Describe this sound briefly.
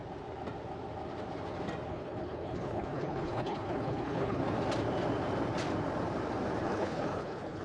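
CIE C-class diesel locomotive hauling a mixed train, getting steadily louder as it approaches and passes below.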